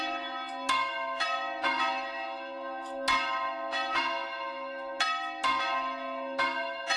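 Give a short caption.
Church bells swung full circle by hand.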